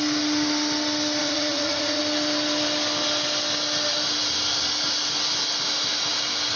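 CNC router spindle running while its bit cuts a curved groove into a wooden door panel: a steady whine at one pitch over an even hiss of cutting.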